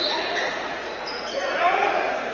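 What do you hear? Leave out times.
Gymnasium sound during a high school basketball game: crowd chatter with a couple of short shouted calls, and the ball and players moving on the hardwood court.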